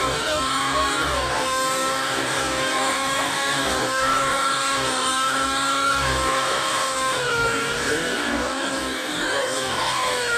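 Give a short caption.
Nitro-engined RC helicopter in flight: the engine and rotors make a steady high whine whose pitch sways up and down as it is flown through fast passes and loops.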